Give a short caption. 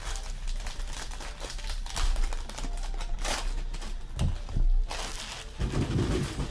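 Foil wrappers of Panini Prizm football card packs crinkling as they are pulled open and crumpled by hand, with several sharper crackles.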